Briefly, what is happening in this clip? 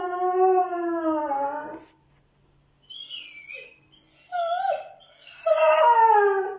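Irish Red and White Setter howling.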